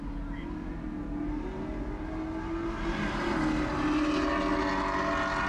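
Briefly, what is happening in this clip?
Drag-race cars, a Chevrolet Camaro and a Chevelle, making a full-throttle pass.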